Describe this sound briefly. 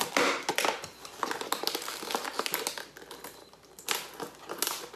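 Cardboard backing card and clear plastic blister bubble of an action-figure package being ripped apart by hand, a run of tearing and crinkling with short pauses.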